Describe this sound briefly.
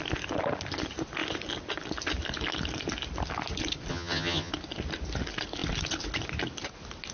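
Close-miked ASMR chewing of creamy Alfredo spaghetti: wet mouth sounds and many small clicks.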